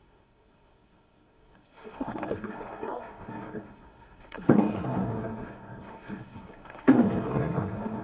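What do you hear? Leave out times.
Canoe paddle strokes beside an aluminum canoe.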